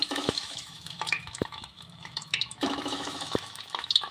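Boiled eggs sizzling and spattering as they are dropped into hot oil in a pressure cooker. The sizzle starts suddenly a moment in, eases off, and flares up again about two and a half seconds in as more eggs go in, with scattered pops.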